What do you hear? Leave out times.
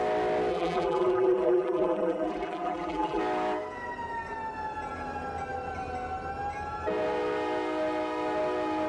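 CSX GP40-2 locomotive's air horn sounding a chord in several blasts.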